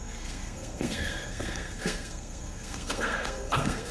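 A few faint footsteps and soft clicks against quiet room tone.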